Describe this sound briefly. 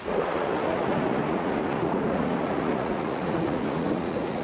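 Thunderstorm rain: a steady hiss.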